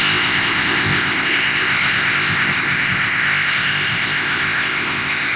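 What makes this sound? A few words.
jet engine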